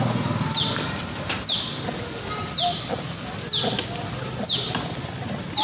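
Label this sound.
bird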